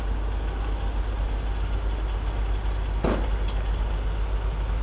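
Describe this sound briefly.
Small diesel rail vehicle's engine running with a steady, pulsing low rumble as it rolls slowly past on the track.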